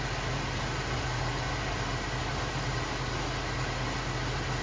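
Car engine idling with a steady low hum, heard from inside the cabin, with an even hiss over it.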